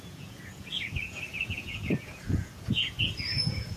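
Small birds chirping: a quick run of high chirps about a second in and another cluster near the end, over irregular low thumps and rustling.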